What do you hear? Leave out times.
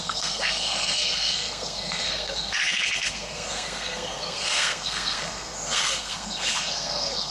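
Early-morning birdsong.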